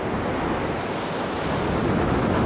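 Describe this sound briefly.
Ocean surf washing in over rocks.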